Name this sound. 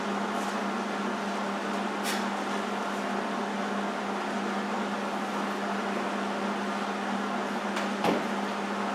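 welder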